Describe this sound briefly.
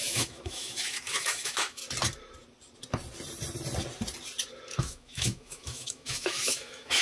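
Craft knife cutting through painted foam board in scratchy strokes, in two longer bouts, amid knocks and rustles of foam pieces being handled on a cutting mat.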